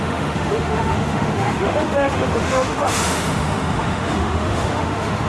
Willoughby St, Brooklyn, NY, USA - Street ambiance near a pizza joint
Street ambiance next to a pizza joint, Brooklyn Downtown.